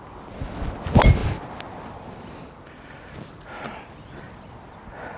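A driver striking a golf ball off the tee: one sharp, loud crack a little under one and a half seconds in. It is a mishit struck under the ball, skying it.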